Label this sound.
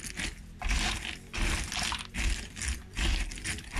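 jigsaw pieces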